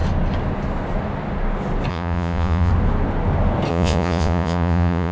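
Light metallic clicks and taps of a hand tool bending locking tabs against flywheel bolt heads, a dozen or so scattered through, over a steady low mechanical rumble that is the loudest sound.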